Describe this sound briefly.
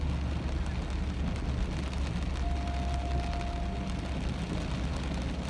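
Heavy rain beating on a car's windshield and roof, heard from inside the moving car, over the steady low rumble of the car and its tyres on the wet road.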